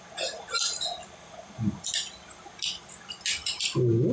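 A metal spoon clicking and scraping against a ceramic plate while scooping food, several separate light clicks. A short voiced sound from the eater near the end.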